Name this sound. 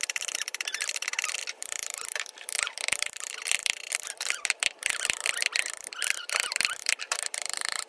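mallet and chisel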